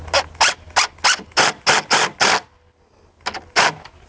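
Cordless DeWalt driver driving screws tight into a railing post through the mounting template, in a quick run of evenly spaced sharp bursts, about three a second, then a short pause and two more bursts near the end.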